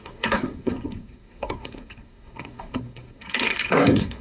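A screwdriver turning out the small screw that holds the worn line-cutting blade on a Bosch grass trimmer's guard: a run of small clicks and scrapes, with a louder scrape about three and a half seconds in as the screw comes free.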